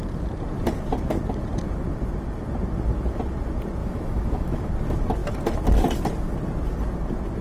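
Cabin noise of a 2002 Infiniti QX4 driving down a bumpy dirt trail: a steady low rumble of engine and tyres, with scattered knocks and rattles. A loud thump comes about two-thirds of the way through.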